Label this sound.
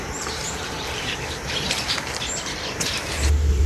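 bird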